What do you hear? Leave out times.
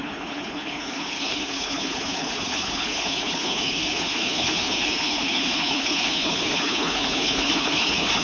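Heavy diesel engine of a fire brigade aerial platform truck running as it crawls along a narrow street, getting louder as it draws close.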